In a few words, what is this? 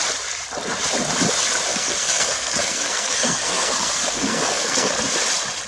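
water splashing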